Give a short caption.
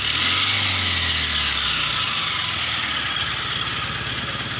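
A motor vehicle's engine idling steadily.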